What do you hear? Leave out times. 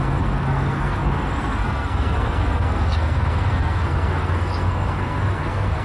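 Steady rumble of road traffic, with slow swells in loudness.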